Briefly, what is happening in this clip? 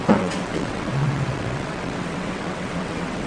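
Steady hiss and low hum of room noise picked up by a headset microphone.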